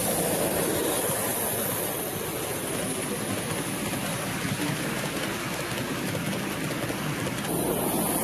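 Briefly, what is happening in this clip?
HO gauge model train running along the layout track, its wheels rolling on the rails.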